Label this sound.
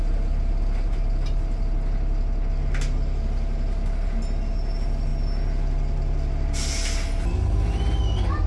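bus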